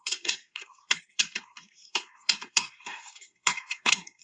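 Ratchet wrench with socket clicking as it turns the nuts on a power tiller's clutch pressure cover: a string of sharp metallic clicks, irregularly spaced at about two or three a second.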